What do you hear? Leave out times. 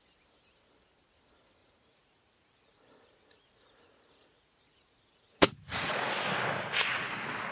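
A long faint quiet outdoors.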